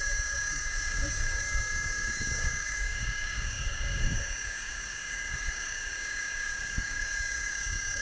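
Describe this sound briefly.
Insects calling steadily outdoors, several unchanging high tones held throughout.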